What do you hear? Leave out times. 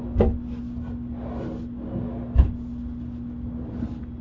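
Wooden cabinet drawers being pulled open and pushed shut on their newly installed slides: sliding rumbles, each ending in a knock as a drawer closes.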